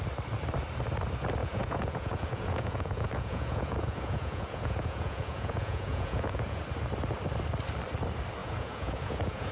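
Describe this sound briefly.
Loud wind buffeting on the microphone of a motor scooter moving at road speed.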